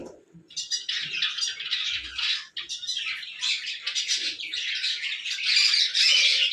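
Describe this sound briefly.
Budgerigars chattering and warbling, a dense run of fast chirps and squawks.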